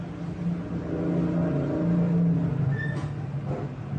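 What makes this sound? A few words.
motor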